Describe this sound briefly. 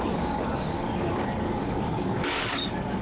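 Running noise inside a 500 series Shinkansen: a steady rumble of wheels on rail.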